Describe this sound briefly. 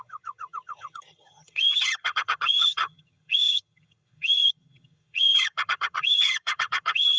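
Alexandrine parakeets and a caged grey francolin calling.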